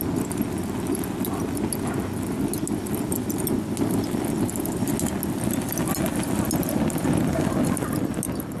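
Charcoal fire burning with open flames in a grill: a steady low rush with frequent sharp, irregular crackles and pops.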